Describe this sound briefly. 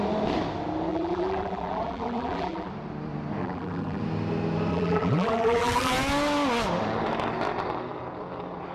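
Sports cars and motorcycles accelerating past one after another, their engines revving up in repeated rising sweeps as they shift through the gears.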